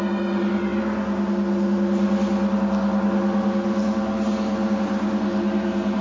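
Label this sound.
gong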